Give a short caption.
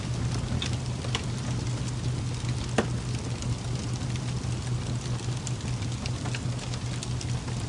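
Ambient crackling-fire sound: a steady low rumble with scattered sharp crackles and pops.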